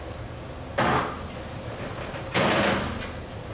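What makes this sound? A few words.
oven rack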